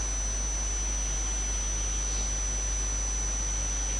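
A steady high-pitched whine over a low hum and faint hiss: electrical background noise of a screen-recording microphone setup.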